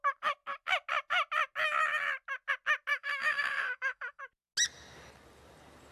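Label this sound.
animal calls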